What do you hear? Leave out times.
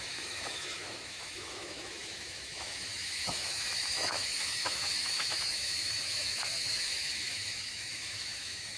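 Woodland outdoor ambience: a steady high-pitched hiss with a few faint ticks.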